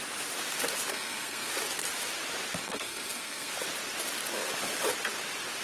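Gear being unloaded from a scooter's rear wire luggage basket: a cargo net's hooks unclipped and a dry bag lifted off, making scattered light clicks and knocks over a steady background hiss. The loudest is a quick double click about two and a half seconds in, with another knock about four and a half seconds in.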